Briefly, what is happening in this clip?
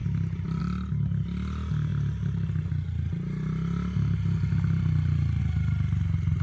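Honda XR mini dirt bike's small four-stroke single-cylinder engine running as it is ridden, its pitch rising and falling with the throttle.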